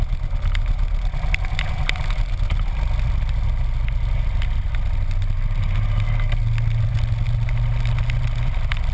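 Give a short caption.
Harley-Davidson V-twin engine running steadily at road speed under wind noise, heard from a camera mounted on the riding motorcycle, with scattered sharp ticks of raindrops hitting the camera.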